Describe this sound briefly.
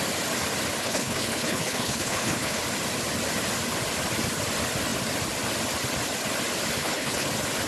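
Waterfall pouring onto rock and into its plunge pool: a steady, unbroken rush of falling water.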